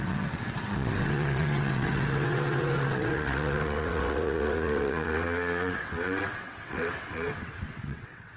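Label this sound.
snowmobile engine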